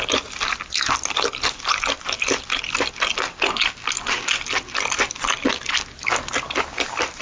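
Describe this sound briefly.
Close-miked chewing of raw yellow stingray sashimi, a run of rapid wet clicks and small crunches from the firm, chewy flesh.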